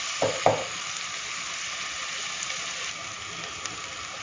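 Chopped onions, peanuts and green chillies sizzling steadily in hot oil in a cooking pot. A wooden spatula knocks twice against the pot about half a second in.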